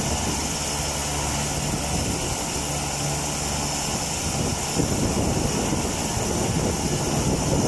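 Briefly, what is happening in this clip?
Cessna 208B Grand Caravan's PT6A turboprop running at low power on the ground, a steady turbine whine over propeller drone.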